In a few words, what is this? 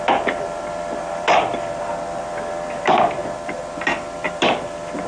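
machinery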